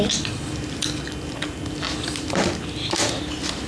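A few sharp clicks and light rustles as sticks of chewing gum in their wrappers are handled and set down on a table.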